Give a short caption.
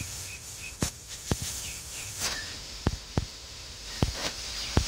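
Rice stalks being cut by hand with a sickle.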